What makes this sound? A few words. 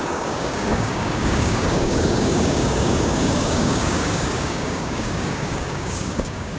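waves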